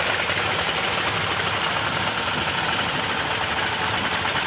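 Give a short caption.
A wooden fishing boat's inboard diesel engine running steadily under way, with the wash of water along the hull.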